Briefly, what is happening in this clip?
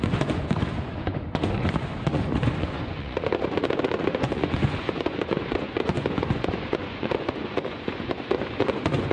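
Fireworks display.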